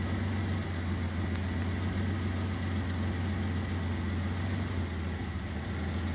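Vehicle engine idling: a steady low hum that holds level throughout, with a faint steady high tone above it.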